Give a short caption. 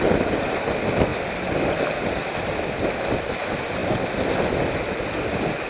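Water rushing and splashing along the hull of a sailboat heeled under sail, with wind buffeting the microphone.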